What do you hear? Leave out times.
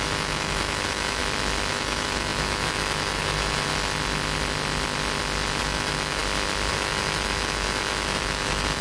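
Steady hiss with a constant electrical hum made of many steady tones, no speech audible: the noise floor of an old video recording whose speech track is missing.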